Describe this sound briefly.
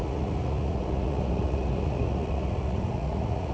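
Rotax 912 Xtra flat-four aircraft engine and propeller of a light bush plane running steadily in cruise flight, a constant low drone.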